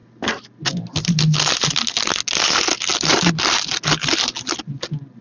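Foil trading-card pack wrapper being torn open and crinkled by hand: a dense crackle that starts about a second in, is loudest in the middle and stops just before the five-second mark.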